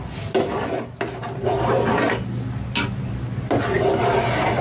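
A long-handled spoon stirring thick spaghetti sauce in a large aluminium pot, scraping through the sauce with several sharp knocks against the pot, as cubes of cheddar cheese are stirred in to melt.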